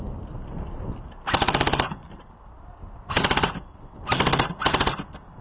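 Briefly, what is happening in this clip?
Airsoft gun firing on full auto.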